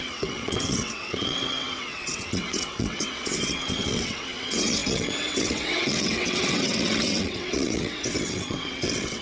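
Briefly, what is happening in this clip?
Electric hand mixer running in a stainless steel bowl, creaming butter and sugar. Its motor whine wavers up and down in pitch as the beaters meet the mix, with frequent short clicks and knocks.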